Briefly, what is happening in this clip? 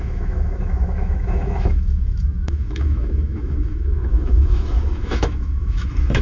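Clicks, knocks and scrapes as a camper van's window fittings are worked by hand: latches and handles snapping and window panes and covers sliding in their tracks.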